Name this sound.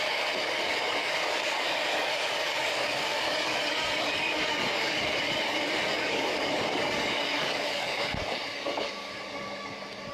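freight train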